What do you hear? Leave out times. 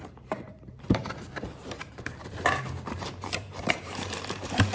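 Cardboard packaging and clear plastic bags being handled: flaps opened, plastic crinkling and tearing as a boxed figure and its parts are unwrapped, with frequent sharp taps and knocks.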